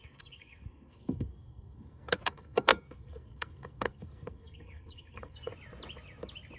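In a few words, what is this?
socket wrench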